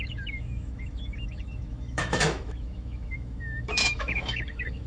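Small plastic and metal clicks and clatter as a toy trailer's ring hitch is hooked by hand onto a mini tractor, with two louder short scrapes about two seconds and four seconds in, over a steady low hum.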